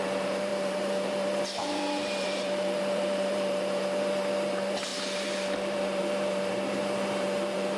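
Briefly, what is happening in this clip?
The vacuum and pneumatic equipment of an auto-feeding CNC router running with a steady drone and constant hum while the suction-cup loader moves a sheet onto the table. A few short hisses of air are heard from time to time, typical of the suction cups gripping and releasing.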